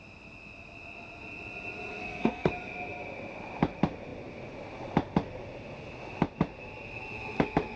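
An NS electric passenger train passing close by. Its wheels clack over a rail joint in five quick pairs about a second and a quarter apart, over a steady high whine.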